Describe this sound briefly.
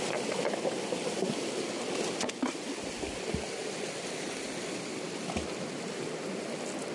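Running water, like a stream, as a steady rushing.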